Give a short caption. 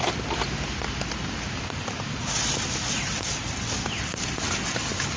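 Light rain falling, a steady hiss with scattered drops ticking close by.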